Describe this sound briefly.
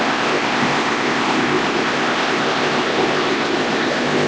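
Lionel model trains running around the layout track: a steady rolling rush of wheels and motors.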